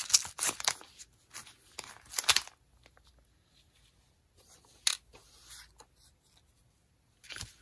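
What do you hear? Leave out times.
Paper sticker sheets being handled and rummaged through: rustling and crinkling paper with many small clicks and taps.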